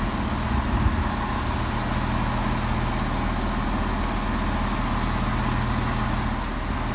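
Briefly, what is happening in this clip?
Class 170 Turbostar diesel multiple unit idling at the platform.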